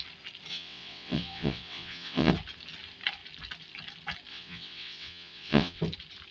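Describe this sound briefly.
A silicone spatula stirs and scrapes a thick, thickening egg halwa mixture around a nonstick pan, with soft irregular scrapes and a few louder strokes. A faint frying sizzle from the ghee on low heat runs under it.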